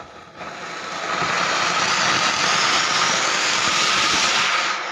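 Diwali anaar (flower-pot fountain firework) burning, spraying sparks with a loud, steady hiss that builds over the first second or two and then holds.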